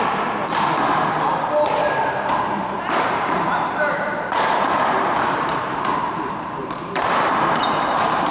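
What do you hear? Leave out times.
Big-ball paddleball rally.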